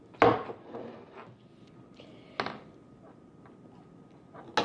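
Three sharp clinks and knocks of a spoon against a bowl and of the bowl on a wooden tabletop, about two seconds apart, the first the loudest.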